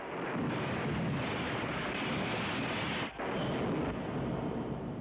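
Loud rumbling, blast-like noise of a bird-strike test as a fired bird smashes into an aircraft cockpit canopy. It runs for several seconds, breaks off briefly about three and a half seconds in, then fades.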